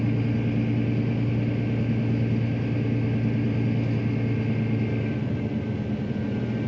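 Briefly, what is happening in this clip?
Mercedes-Benz OM906hLA six-cylinder diesel of a Citaro O530 city bus running, heard from inside the passenger cabin.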